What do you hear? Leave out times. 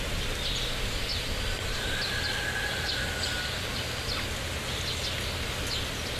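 Outdoor ambience: a steady low rumble with many short, high chirps from small animals scattered throughout.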